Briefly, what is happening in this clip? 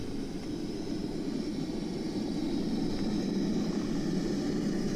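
Several sharp clicks.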